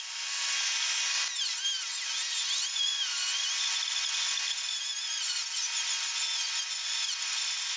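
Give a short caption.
High-speed handheld rotary tool running under load, its high whine wavering up and down in pitch as it grinds or cuts.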